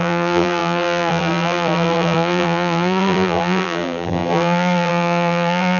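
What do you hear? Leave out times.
Chainsaw run at full throttle, cutting through the thick trunk of a dầu (yang) tree.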